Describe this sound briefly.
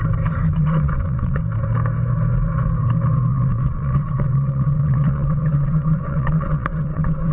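Small electric Power Racing Series car under way, heard from a camera mounted on the car.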